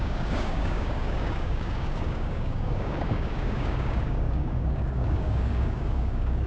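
Motorboat under way on open water: a steady rush of wind buffeting the microphone and water moving along the hull, heavy at the low end.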